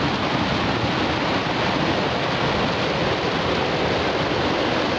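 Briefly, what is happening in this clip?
Post-fire flash flood: a dark, muddy debris flow rushing down a rocky streambed, a steady, loud rush of water.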